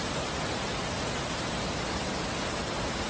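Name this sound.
stream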